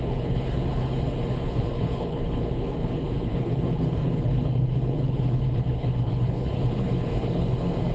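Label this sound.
car engine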